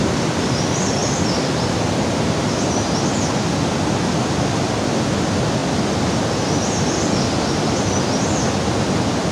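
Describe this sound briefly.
Steady rush of a rocky mountain stream running over rocks.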